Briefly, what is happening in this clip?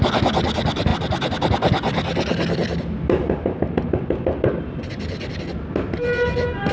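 Felt brush-pen tips scratching and rubbing on paper in quick, dense colouring strokes, broken by a couple of short silences.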